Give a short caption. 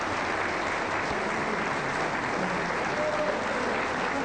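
Audience giving a standing ovation: dense, steady clapping throughout.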